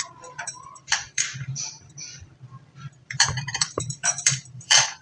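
A dry samosa pastry sheet crackling and rustling under the fingers as it is rolled by hand around potato stuffing. The crackles come in short, irregular bursts, busier in the second half.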